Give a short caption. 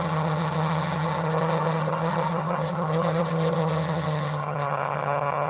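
Race car engine heard from inside the stripped cabin, running at steady revs with a strong, even note.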